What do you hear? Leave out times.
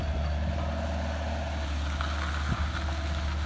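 Terex TC37 mini excavator's diesel engine running steadily while the machine swings and works its arm.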